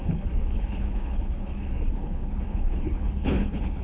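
Steady low rumble of a vehicle on the move, as a dashcam picks it up, with a faint steady hum and a short click about three and a half seconds in.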